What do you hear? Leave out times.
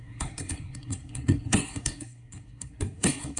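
Fluke D914 impact punch-down tool firing as it seats and trims CAT6 wires into the terminals of a network jack: sharp pops in quick pairs, two shots on each wire, about four pairs in all.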